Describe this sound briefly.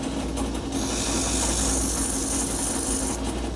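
Sandpaper held against a pine table leg spinning on a wood lathe at about 1500 rpm: a steady sanding hiss over the lathe's low running hum.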